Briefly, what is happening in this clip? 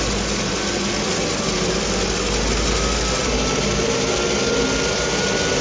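Treadmill motor and belt running steadily, a faint whine rising slowly in pitch as the belt speeds up.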